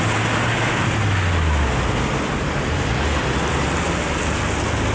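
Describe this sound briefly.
Road traffic: cars driving over a railway level crossing one after another, each one's engine and tyre noise swelling and fading as it passes.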